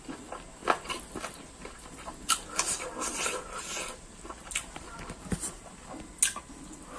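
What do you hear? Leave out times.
Close-up eating sounds of a person chewing rice and chicken curry eaten by hand: many small wet mouth clicks, with a few louder noisy bursts.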